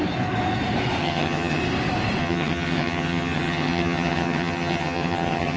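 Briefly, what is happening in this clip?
BNSF intermodal freight train's flatcars, loaded with truck trailers, rolling past at speed: a loud, steady rumble and clatter of steel wheels on rail.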